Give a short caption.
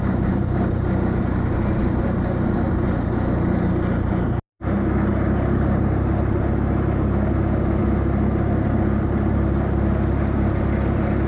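Minneapolis-Moline tractor engine running on propane, heard from the tractor itself.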